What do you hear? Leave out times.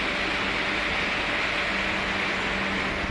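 Wave chips snack production line running: loud, steady machine noise with a low hum underneath, from the mesh-belt conveyor and its motors.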